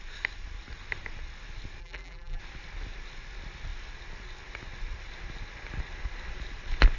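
Low wind buffeting and road rumble on a bicycle-mounted camera while riding, with a few light clicks and a sharper knock about seven seconds in.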